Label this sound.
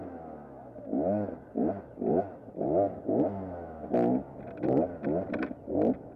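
motorcycle engine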